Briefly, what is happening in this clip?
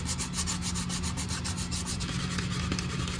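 Small strip of sandpaper rubbed by hand along the edge of a leather bag strap, making a dry, scratchy rasp. It is sanding off sticky, melted edge coat before the edge is refinished.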